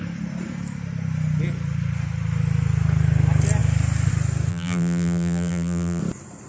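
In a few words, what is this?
motorcycle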